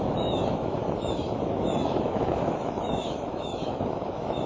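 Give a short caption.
Wind buffeting an outdoor webcam microphone, a steady rushing that swells and eases.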